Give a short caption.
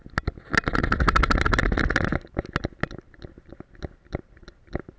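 Action camera in a harness mount on a dog's back, knocking and clicking irregularly as the dog moves.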